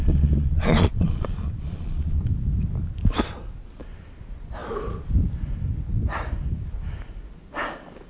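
Wind buffeting the camera microphone in a low rumble, with a climber's loud breaths and puffs of exhalation every second or two; the wind noise drops away near the end.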